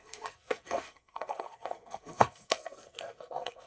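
A small white cardboard box being handled: a scatter of light clicks and taps with brief soft scraping as it is picked up and moved, with one sharper click about halfway through.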